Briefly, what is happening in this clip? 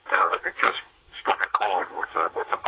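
A man talking over a telephone line, the voice thin and narrow.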